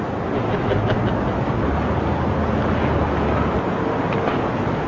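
Steady outdoor rumble and hiss of wind and distant city traffic, with a few faint ticks.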